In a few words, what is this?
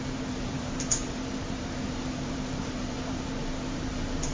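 computer mouse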